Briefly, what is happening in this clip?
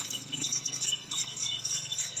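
Small bells on a delman horse's harness jingling continuously as the horse-drawn cart moves, over a steady low rumble.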